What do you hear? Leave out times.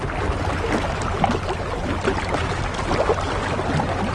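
Small waves lapping and splashing against shoreline rocks, swelling and easing in irregular surges.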